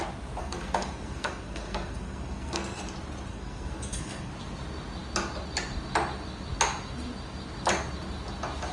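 A 12-string guitar's tuning machines being turned by hand while a new string is wound on: irregular small clicks and ticks, with a few louder ones in the second half.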